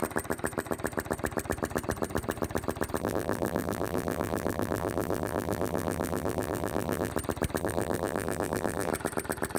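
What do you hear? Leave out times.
Home-made Philip Duclos-design flame-sucker (vacuum) engine running, giving a fast, even train of sharp pops and clacks as its valve draws in the flame and snaps shut each stroke.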